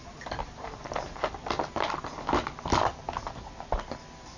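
Small makeup containers and tools clicking and knocking together as they are rummaged through and picked up, in irregular taps with the sharpest clacks about two and three seconds in.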